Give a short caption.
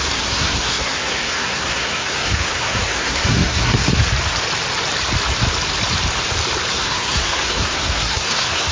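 Water spilling over small rock waterfall drops of a backyard pond, a steady continuous rushing and splashing.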